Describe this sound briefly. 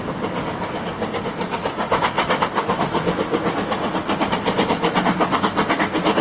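Steam locomotive 34059, a three-cylinder Bulleid Battle of Britain class pacific, working a train away with a fast, steady exhaust beat.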